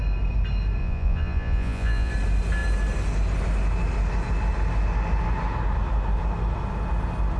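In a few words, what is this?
freight train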